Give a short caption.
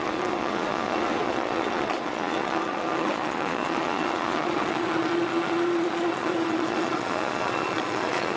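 Lxd2 narrow-gauge diesel-hydraulic locomotive running steadily as it moves slowly past at close range, its engine giving an even hum with a held tone.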